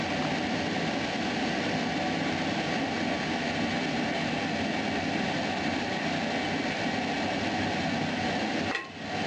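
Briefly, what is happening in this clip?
Propane furnace burner and its electric air blower running with a steady, even roar, with a few brief dips in level.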